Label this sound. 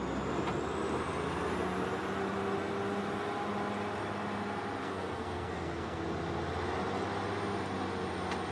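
wheel loader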